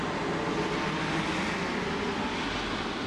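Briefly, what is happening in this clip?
Street traffic on wet asphalt: vehicle engines and a steady hiss of tyres on the wet road as an ambulance and other vehicles drive past.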